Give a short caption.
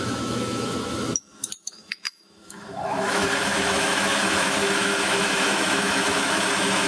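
Vertical knee milling machine running.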